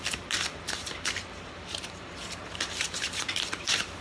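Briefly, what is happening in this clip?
A large deck of divination cards shuffled by hand.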